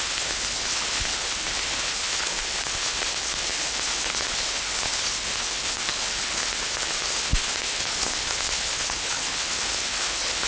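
Steady hiss of a blank soundtrack with scattered faint clicks and one louder low pop about seven and a half seconds in: only the noise floor of a film transfer that has no recorded sound.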